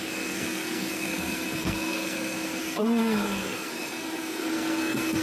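Robot vacuum cleaner running with a steady whirring hum. A short falling vocal sound from a person cuts in about three seconds in.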